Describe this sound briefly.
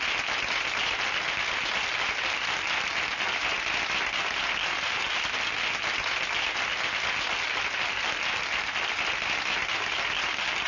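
Studio audience applauding: dense, steady clapping with no break.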